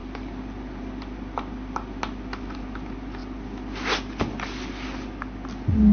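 Clicks and rustling as a UE Megaboom Bluetooth speaker is handled and turned over, then near the end a short falling tone from the speaker, the loudest sound here: its power-down sound, the speaker shutting itself off though it still has charge.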